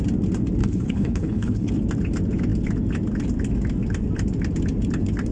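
Cabin noise of a Boeing 737-800 on its landing rollout: a loud, steady low rumble from the wheels on the runway and the engines, with a constant patter of small clicks and rattles.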